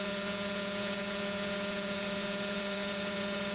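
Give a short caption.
Steady electrical hum made of several constant tones over an even high hiss, unchanging throughout.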